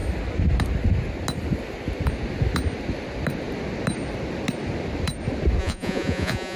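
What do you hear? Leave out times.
Geological hammer striking a hand-held beach stone over and over to split it open in search of fossils.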